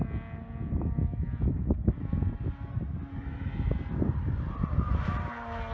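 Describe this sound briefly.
Peugeot 106 N2 hill-climb car's four-cylinder engine revving hard up the mountain road.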